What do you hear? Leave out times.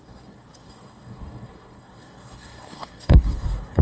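Wind buffeting the microphone in irregular gusts.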